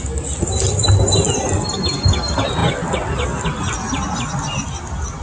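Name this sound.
bird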